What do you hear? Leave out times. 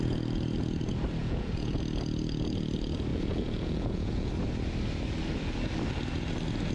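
Motorcycle engine running at riding speed, its note rising and falling with the throttle, under steady wind and road noise.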